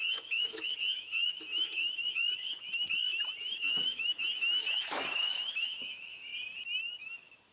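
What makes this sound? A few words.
frogs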